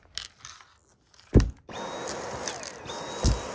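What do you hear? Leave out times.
Dyson V8 cordless stick vacuum switched on in two short runs, its motor giving a steady high whine under the rush of air; each time the trigger is let go the whine falls as the motor spins down.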